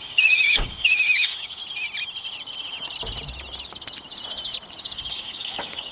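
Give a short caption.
Fledgling lesser kestrels squabbling, four loud, harsh chittering calls in quick succession. After them, a fainter, steady high trilling carries on.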